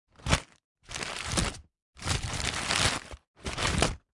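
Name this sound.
paper bag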